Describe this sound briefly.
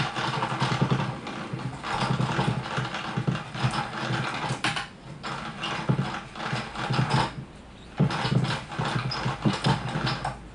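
Battery-powered cat teaser toy whirring and rattling as it spins its feather lure. It runs in stop-start spells.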